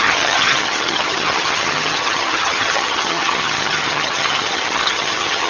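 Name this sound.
waterfall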